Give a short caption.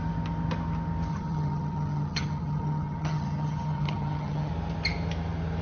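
A steady low mechanical hum with a fainter higher whine running under it, and scattered light clicks and taps from the heater wiring and metal parts being handled.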